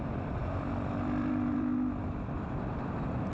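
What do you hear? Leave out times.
KTM SMC R supermoto's single-cylinder engine running hard, its pitch stepping up and down with throttle and gear changes, under heavy wind rush on the bike-mounted microphone.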